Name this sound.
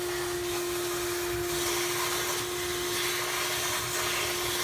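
shop vacuum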